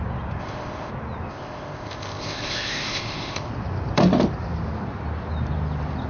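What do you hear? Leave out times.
Steel tape measure being pulled out and retracting several times.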